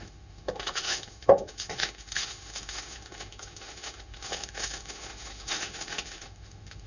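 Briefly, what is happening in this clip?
A tub of bicarbonate of soda being opened and handled over a plastic mixing bowl.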